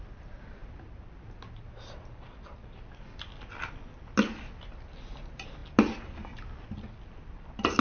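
Close-up chewing of food with small mouth clicks, and a metal spoon clicking sharply against the bowl three times in the second half.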